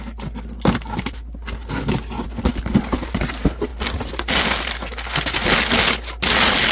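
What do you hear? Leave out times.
Crumpled packing paper crinkling and rustling as it is handled and pulled out of a cardboard box, with short scrapes and knocks of the cardboard.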